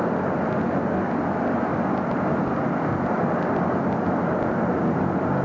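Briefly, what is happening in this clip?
Hoverspeed SR.N4 hovercraft running, its gas turbines and propellers making a steady, even rushing noise.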